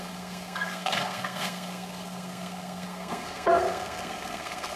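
Ground beef and onions sizzling in a stainless steel skillet as they are stirred with a spoon, with a few light scraping clicks. A little over three and a half seconds in, the spoon knocks sharply against the pan, which rings briefly.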